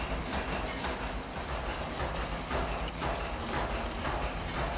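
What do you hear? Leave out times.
Factory machinery running.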